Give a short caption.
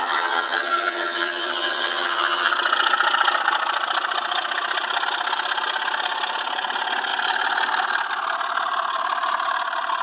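Model railway train running along the track, a steady whirring rumble of the wheels on the rails with a motor whine that wavers in pitch, heard from a camera riding on the train.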